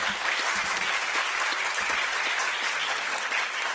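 Large audience applauding, a steady, even round of clapping.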